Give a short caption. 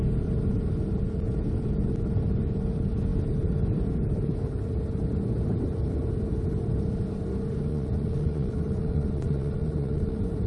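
Small outboard motor running steadily at trolling speed: an even drone with a constant whine over a low rumble.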